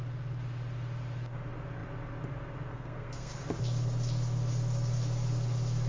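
A low, steady drone, with the hiss of a shower spraying water coming in a little past halfway; the drone grows louder as the water starts.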